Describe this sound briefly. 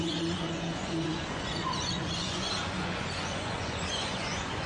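City street traffic with trams and cars passing, a steady hum of motors and road noise.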